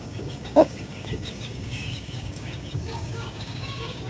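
A chicken gives one short cluck about a second in, with faint, high peeping of chicks after it.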